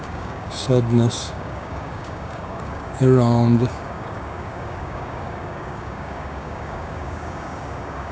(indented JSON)
{
  "title": "Skoczów, Poland - meet my walk 01",
  "date": "2015-11-19 22:00:00",
  "description": "special recording by Wojciech Kucharczyk for the project with Carsten Stabenow for Art Meetings Festival, Kiev, 2015.\npart 01/04.\nzoom H2.",
  "latitude": "49.81",
  "longitude": "18.78",
  "altitude": "350",
  "timezone": "Europe/Warsaw"
}